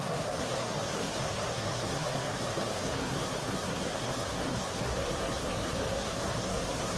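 Creek water rushing steadily as broken-up ice floes churn and move downstream during an ice break-up, a constant rushing noise.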